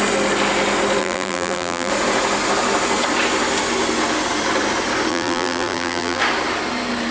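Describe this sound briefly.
Stehle saw-spindle moulder switched on.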